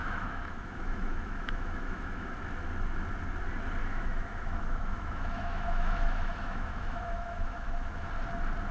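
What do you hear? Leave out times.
Wind rushing over the harness-mounted camera's microphone during paraglider flight, a steady low rumble.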